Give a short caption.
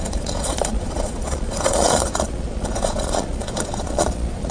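Clear plastic bag of a diamond painting kit being handled and worked open at its adhesive seal: soft scattered crinkles.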